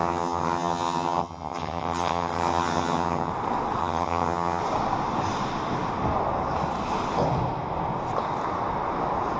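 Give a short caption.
Pickup ice hockey play: skates scraping and carving the ice, with occasional knocks of sticks and puck, over a steady, loud rink noise.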